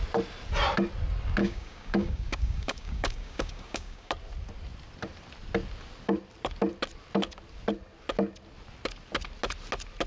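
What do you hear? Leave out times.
Hatchet chopping a wooden ladle blank held upright on a stump chopping block.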